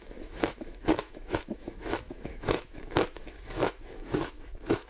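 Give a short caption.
Close-up crunching and chewing of shaved ice coated in matcha and milk powder.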